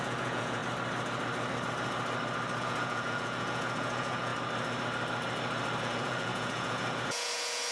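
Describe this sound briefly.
Metal lathe running with a parting tool cutting into a spinning threaded bolt blank, a steady machining noise.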